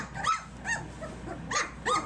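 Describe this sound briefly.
A litter of three-week-old Doberman puppies play-fighting: a busy, overlapping stream of small growls, yips and squeaky whimpers, with frequent sharp clicks and scrabbling.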